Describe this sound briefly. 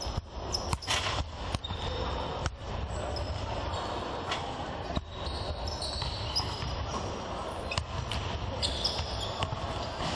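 Several basketballs bouncing on a wooden sports-hall floor, irregular thuds overlapping, with short high sneaker squeaks and a steady low rumble underneath.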